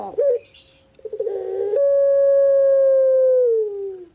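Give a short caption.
Puter pelung (Barbary dove, Streptopelia risoria) cooing repeatedly.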